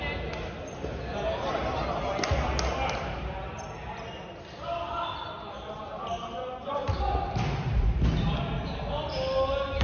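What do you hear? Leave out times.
A basketball bouncing repeatedly on a wooden gym floor, mixed with players' and the referee's voices, all echoing in a large indoor sports hall.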